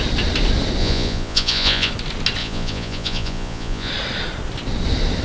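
Typing on a computer keyboard: irregular keystroke clicks entering a short sentence, with brief pauses between bursts of keys.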